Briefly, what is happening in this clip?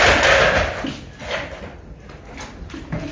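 A puppy and a cat scuffling together on a hardwood floor. There are a couple of clicks.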